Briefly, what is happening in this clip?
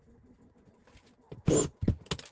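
Scattered clicks, taps and light knocks of hands handling plastic speaker boxes, cables and tape on the metal chassis of an opened LED TV.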